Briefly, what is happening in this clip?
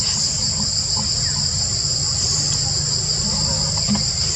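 Steady high-pitched insect chorus, a continuous drone on two high pitches, with a low steady rumble underneath.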